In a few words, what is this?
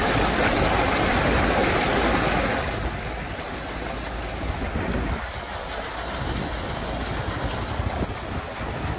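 water flow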